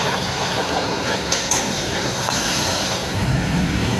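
Steady indoor background noise with a few brief sharp clicks, the loudest about two and a half seconds in, and a low rumble near the end.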